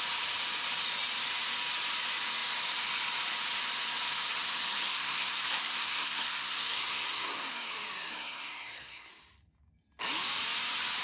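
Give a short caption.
A high-speed power tool running steadily as it cuts away mounting tabs, with a high motor whine.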